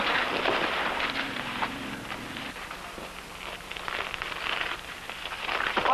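Scuffling feet and blows of a hand-to-hand fistfight, heard as scattered sharp knocks over a rough noisy background, busier in the first second or so.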